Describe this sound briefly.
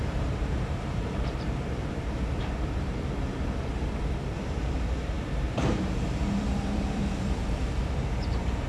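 Heavy diesel engines of dump trucks and earthmoving machinery running: a continuous deep rumble whose engine note swells at times.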